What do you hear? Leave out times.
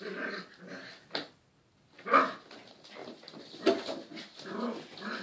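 Cockapoo puppies play-fighting, growling and yapping in short, irregular bursts.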